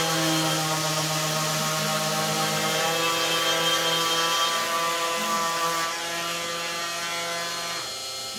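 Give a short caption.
DeWalt cordless random orbital sander running over wood, a steady motor whine with the gritty rub of sandpaper, sanding stain off the raised letters of a carved sign.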